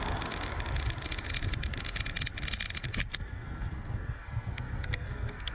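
Wind buffeting the microphone of a moving bicycle's camera, a heavy steady rumble, with road noise. A brighter hiss full of rapid clicks stops about three seconds in.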